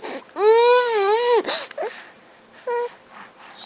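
Baby vocalizing: a long wavering, fussy-sounding call about half a second in, lasting about a second, then two shorter calls, the last near three seconds in.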